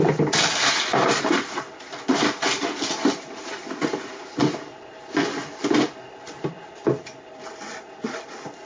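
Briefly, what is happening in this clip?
Tissue paper rustling and crinkling while sneakers are unwrapped and lifted out of a cardboard shoebox, with handling noise from the box and several short soft thumps as the shoes and box are set down on a wooden table.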